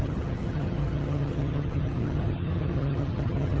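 Steady low rumble of an idling vehicle engine with road noise. It cuts off abruptly just before the end, as a voice begins.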